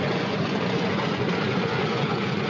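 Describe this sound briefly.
Lockheed P-38 Lightning's twin Allison V-12 piston engines running on the ground with propellers turning.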